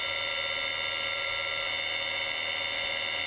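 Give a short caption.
Steady multi-tone whine of a 5-axis mill-turn machine turning a steel crankshaft blank, its pitch held level while the cut runs.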